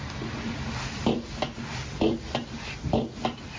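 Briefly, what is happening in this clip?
Metal ladle scraping and knocking irregularly against a carbon-steel wok while stir-frying a big batch of shredded vegetables, over the steady sizzle of frying.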